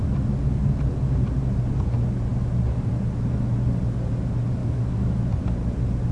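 Steady low background hum with a few faint clicks now and then: mouse clicks typing on an on-screen keyboard.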